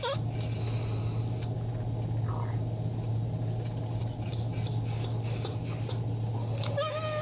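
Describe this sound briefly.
A vehicle's engine running with a steady low hum as it creeps along.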